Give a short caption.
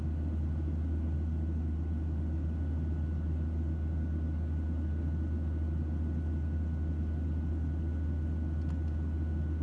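Cabin noise of a Boeing 737-700 climbing, heard from a window seat beside the wing: its CFM56-7B turbofan engines and the airflow make a steady, loud low drone, with a thin steady whine above it.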